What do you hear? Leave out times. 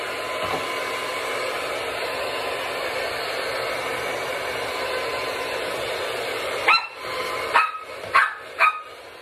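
Handheld hair dryer blowing steadily at a small dog, which barks in short yaps.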